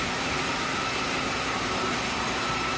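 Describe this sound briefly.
Sawmill band saw running steadily and ripping red meranti hardwood planks into smaller lumber, a loud, even machine noise with no breaks.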